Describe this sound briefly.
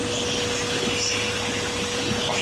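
Vacuum cleaner running steadily on its hose attachment, a constant motor whine over a rush of airflow, with a few brief crackles as debris is sucked up.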